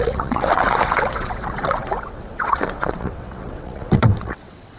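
A hooked bass thrashing and splashing beside a kayak as it is fought to the boat, with irregular knocks and rustling. One hard thump about four seconds in is the loudest sound, and the noise drops off sharply just after it.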